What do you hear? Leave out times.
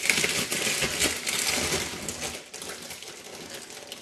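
Plastic bread bag crinkling and rustling in irregular bursts as it is opened and slices of bread are pulled out.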